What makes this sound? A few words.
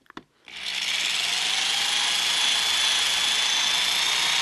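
power drill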